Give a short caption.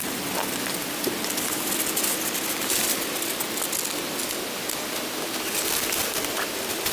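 Hands digging and scratching in loose soil, faint scattered crackles and ticks.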